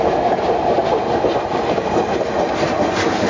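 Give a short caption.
VIA Rail's The Canadian, a train of stainless steel Budd passenger cars, rolling past close by: a steady rumble of wheels on rail with a ringing tone and scattered clicks as the wheels cross rail joints.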